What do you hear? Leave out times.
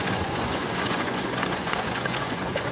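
Skis sliding over packed snow on a downhill run: a steady, loud hiss much like rain, with some wind on the microphone.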